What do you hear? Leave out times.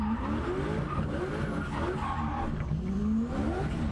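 Turbocharged Lexus 1UZ-FE V8 in a Nissan 200SX drift car, revving up and down again and again through a drift run. Tyres squealing and skidding in repeated bouts.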